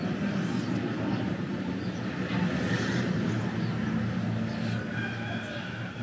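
A steady, low engine hum, with faint higher tones coming in near the end.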